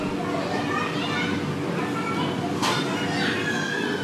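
A crowd of children chattering and calling out, many voices overlapping with no single speaker standing out, and a brief sharp sound about three seconds in.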